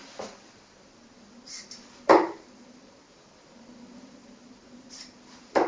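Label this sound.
darts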